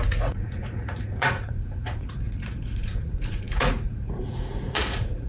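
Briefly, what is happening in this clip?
A wooden clock case being taken apart by hand.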